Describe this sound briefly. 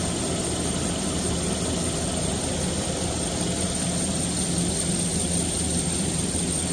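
Tissue-paper rewinding machine for toilet rolls and kitchen towels running at speed: a steady machine hum with a constant high-pitched whine over it.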